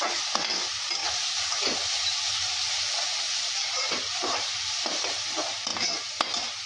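Onion and garlic paste sizzling in hot oil in a metal kadhai while a perforated steel spatula stirs and scrapes it in irregular strokes, with a sharp clink of the spatula about six seconds in.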